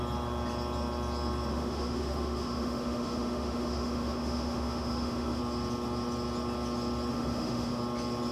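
Aronson HD-100 welding positioner's electric tilt motor and gear drive running under pendant control, tilting the 48-inch table. It switches on abruptly and holds a steady hum with a high whine.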